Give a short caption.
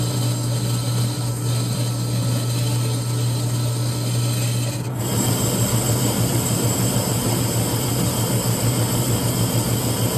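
Metal lathe turning a cast zinc-alloy (ZA-12 Zamak) hand wheel: the lathe runs with a steady hum while the cutting tool takes off curling chips.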